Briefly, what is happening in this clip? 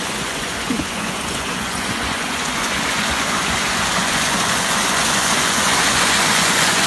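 Small woodland creek cascading over rocks.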